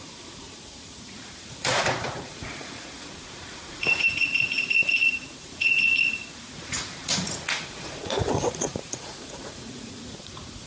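House mouse squeaking in two bursts of a high-pitched, fluttering squeal, the distress call of a mouse caught by a cat. A sharp knock comes before it, and scattered knocks and scuffles on a wooden floor follow.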